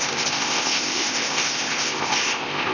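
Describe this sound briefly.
Sawmill running.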